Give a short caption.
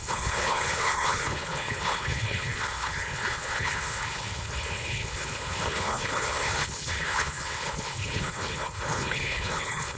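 Garden hose spray nozzle hissing as it sprays water over a yurt window being washed.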